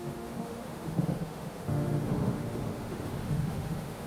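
Monsoon rain falling steadily, with low rumbles of thunder swelling a few times underneath.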